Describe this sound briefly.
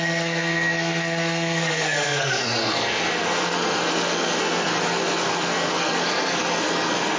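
A Mazak 510C vertical machining center's spindle whines at a steady pitch.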